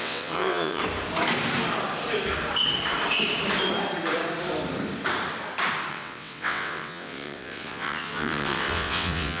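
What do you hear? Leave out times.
Table tennis balls clicking and pinging off tables and bats at irregular intervals in a large hall, with people talking in the background.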